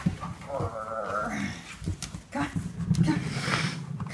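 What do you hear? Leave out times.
A dog panting.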